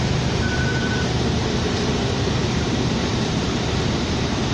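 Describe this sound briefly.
Steady cabin noise inside a 2007 New Flyer D40LFR diesel bus: a low engine hum under a constant hiss.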